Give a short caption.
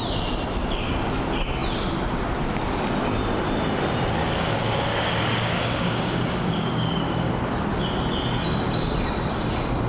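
Steady low rumble of nearby traffic.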